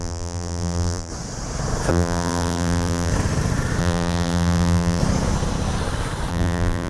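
Royal Enfield Hunter 350's single-cylinder engine running on the move, with wind noise over the microphone. About one and a half seconds in, the engine note falls briefly, then holds steady.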